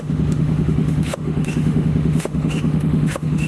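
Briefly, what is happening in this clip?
Cleaver chopping cucumber and long beans on a wooden board.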